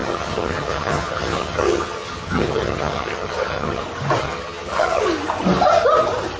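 Pool water splashing as people swim, with voices calling out over it, loudest about five and a half seconds in.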